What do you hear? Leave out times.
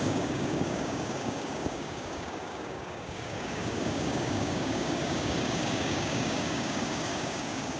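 Sea waves breaking and washing over a round-pebble beach, the surf rising and falling in three swells.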